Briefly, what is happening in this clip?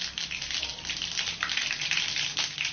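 Mustard seeds spluttering and popping in hot oil in an iron kadai.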